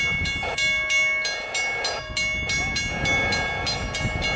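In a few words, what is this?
crossing bell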